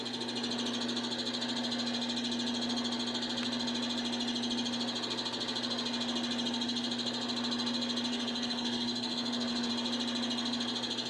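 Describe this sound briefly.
Wood lathe running steadily at speed: a constant motor hum with a high whine, while a piano wire is held against the spinning wooden bottle-stopper blank to burn dark lines into it.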